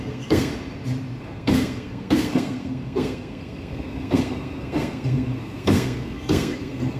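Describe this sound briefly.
Great Northern Class 717 Siemens Desiro City electric multiple unit pulling out of an underground platform, with a steady high whine and hum.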